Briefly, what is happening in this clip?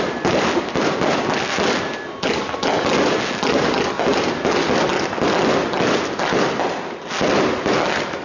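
260-shot Eclipse firework cake firing in rapid succession: a dense, continuous barrage of launches and bursts, with a few brief lulls.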